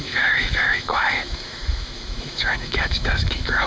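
A person whispering in two short spells, with a low rumble underneath.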